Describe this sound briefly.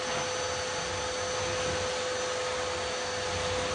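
Wet/dry shop vacuum running steadily while the floor is vacuumed: an even rushing noise with a constant motor hum.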